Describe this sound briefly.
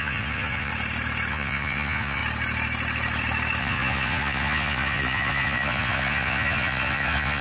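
Homemade mini tractor's engine running steadily as it pulls a plough through stubble.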